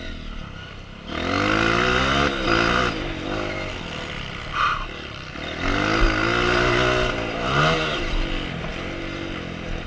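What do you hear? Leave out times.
Honda CRF four-stroke dirt bike engine revving hard and easing off again and again around a motocross lap.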